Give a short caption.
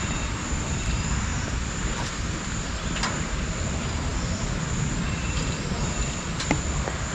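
Insects droning steadily at one high pitch over a low outdoor rumble, with a few faint ticks scattered through.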